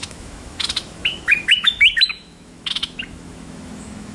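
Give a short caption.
Songbird of the kind Thai keepers call nok dok taeng, singing in repeated bursts of fast, bright chirping notes with short pauses between them, from the decoy in its cage or a wild bird answering it.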